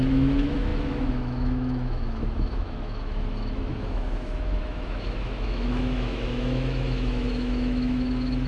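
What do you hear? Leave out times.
Jeep Wrangler JL Rubicon engine running at low revs, its pitch rising and falling several times with the throttle while it crawls over rock, over a steady low rumble.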